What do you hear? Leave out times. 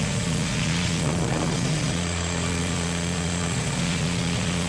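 Radio-controlled helicopter's motor and rotor heard through its own onboard camera.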